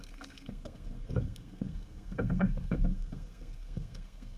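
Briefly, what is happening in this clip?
Hand-powered homemade paddle wheel, with eight fiberglass-covered pine blades, churning the water.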